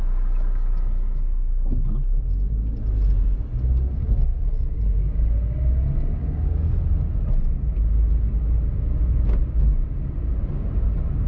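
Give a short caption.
Car cabin noise while driving slowly: a steady low rumble of engine and tyres on the road, with a few brief clicks along the way.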